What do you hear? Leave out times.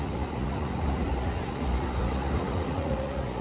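JR Kyushu 787-series electric express train pulling out of the station. A steady hum while it stands.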